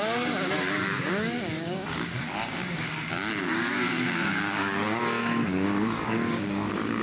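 Motocross bike engines revving hard as riders pass close by, the pitch climbing and falling again and again with the throttle and gear changes.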